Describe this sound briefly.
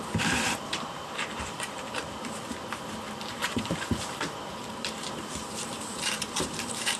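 Kittens' paws and claws tapping and scrabbling on corrugated cardboard scratchers: a run of irregular light clicks and taps.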